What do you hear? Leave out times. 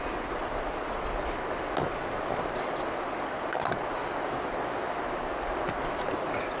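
Split firewood knocking as it is handled and set down at a stone fire ring.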